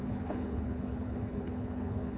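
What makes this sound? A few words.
machine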